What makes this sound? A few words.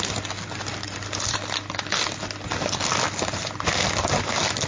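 plastic bag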